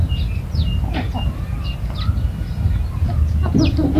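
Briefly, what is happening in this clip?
Desi chickens clucking as they forage.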